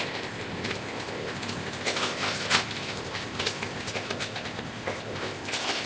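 Brown paper bag crinkling and rustling as it is handled and folded, in several short spells, over a steady low hum.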